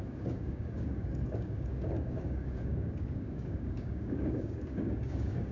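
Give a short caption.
Siemens Nexas electric multiple unit running along the line, heard from inside the carriage: a steady low running noise of wheels on rail, with irregular clicks and knocks.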